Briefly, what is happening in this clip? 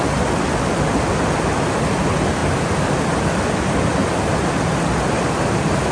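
Waterfall: a steady, unbroken rush of falling water, even throughout with no separate splashes.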